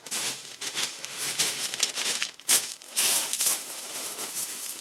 Costabela, Rijeka, walking on beach
walking on beach.
recording setup: M/S (Sony stereo condenser via Sony MD @ 44100KHz 16Bit